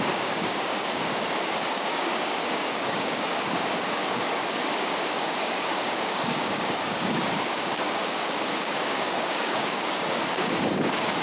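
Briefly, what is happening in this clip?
A river in flood, fast and swollen, rushing with a steady even noise of churning water.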